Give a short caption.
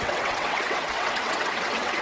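Shallow stream running over stones: a steady rushing babble.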